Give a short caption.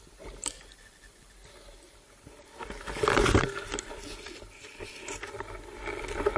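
Water sloshing and splashing around a spearfisher moving through a reed bed: a few faint knocks.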